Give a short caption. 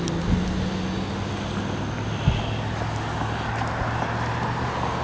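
Road traffic on a bridge: vehicle engines humming steadily.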